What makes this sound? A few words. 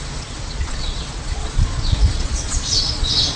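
wind and bird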